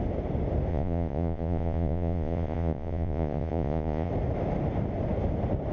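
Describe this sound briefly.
BMW F800GS motorcycle on the move: a steady wind rush over the microphone, with the bike running underneath.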